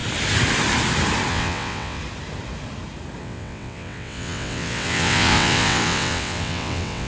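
Small waves breaking and washing up a sandy beach. The surf swells twice, about half a second in and again past the middle, and eases off between.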